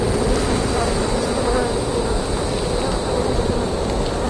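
A mass of honey bees buzzing steadily around an opened hive.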